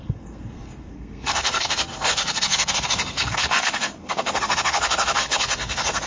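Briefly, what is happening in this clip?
Paintbrush scrubbing dark oil paint onto a canvas board. Scattered short strokes come first.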